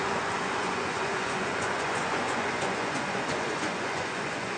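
Loaded cement hopper wagons of a freight train rolling past close by: a steady rumble of steel wheels on rail, with scattered short high-pitched squeaks.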